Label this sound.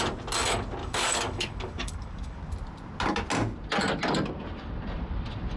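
ratchet wrench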